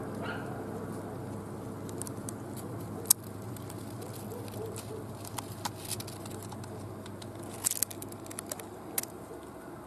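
Outdoor background: a steady low hum, a short bird call at the very start, and a few faint sharp clicks, the loudest about three seconds in.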